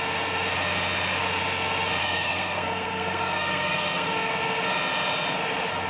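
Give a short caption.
Jet engines of a taxiing Airbus A320-family airliner, running as a steady whine with several held tones.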